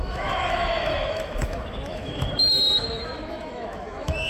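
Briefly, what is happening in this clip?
Volleyball being played in a large, echoing gymnasium: players' voices calling out at intervals, mixed with repeated thumps of the ball being hit and bounced on the wooden floor.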